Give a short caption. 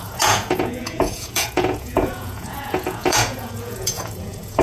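A metal fork and spatula clinking, knocking and scraping against a pot while pulling boiled chicken meat off the bones, in irregular strokes with several sharp clinks.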